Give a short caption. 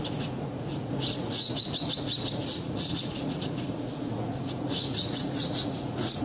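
Shiny cowbird nestling begging for food.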